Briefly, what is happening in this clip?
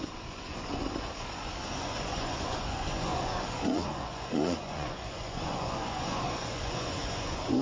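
2015 Beta 250RR two-stroke dirt bike engine under load, the revs rising and falling in short bursts of throttle.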